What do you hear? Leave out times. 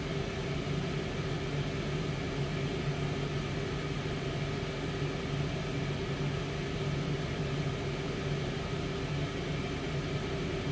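Tower air fryer running mid-cook: its convection fan gives a steady hum, a strong low tone with a fainter higher tone above it over an even rush of air.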